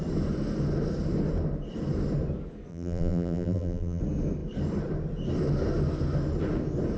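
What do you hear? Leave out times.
Steady low hum and rumble of combat-robot arena noise as two robots push against each other.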